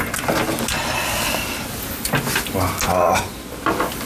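A few short, sharp clicks of small glasses and tableware tapping on a table, with a brief low voice murmur about three seconds in.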